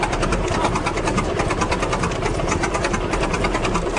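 Antique two-cylinder vertical engine running steadily, with a fast, even mechanical clatter over a low hum.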